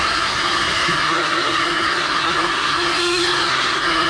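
Red drum-type canister vacuum cleaner running steadily while its hose cleans a car's interior: a constant motor hum with rushing air.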